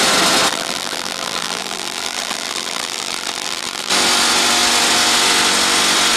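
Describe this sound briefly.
Small concrete block machine's electric vibration motors shaking the steel mould full of concrete mix, compacting it into blocks: a loud, steady mechanical noise with a low hum.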